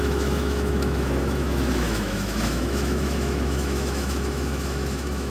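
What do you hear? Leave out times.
Kubota MX6000 tractor's diesel engine running steadily while it pulls a Great Plains 606NT no-till drill through a tilled field.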